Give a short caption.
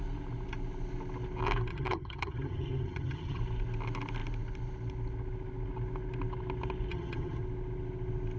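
Sailing yacht under way in a rough sea: a steady drone with a constant hum, over wind and water noise.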